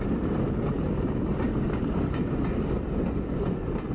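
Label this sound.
diesel locomotive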